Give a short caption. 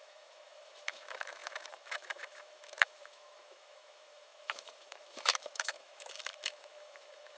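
Fine-toothed hand saw cutting a lengthwise slot into a small wooden lure body clamped in a bench vise.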